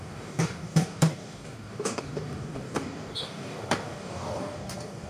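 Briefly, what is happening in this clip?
Plastic parts of a rice cooker clicking and knocking as its top housing and lid are pressed back into place: irregular sharp clicks.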